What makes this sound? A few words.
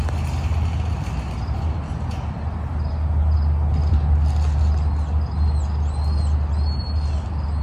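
wind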